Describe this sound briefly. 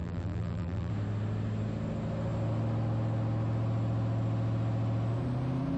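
Holden VE SS ute's L98 V8 running on a roller chassis dyno through race exhaust pipes.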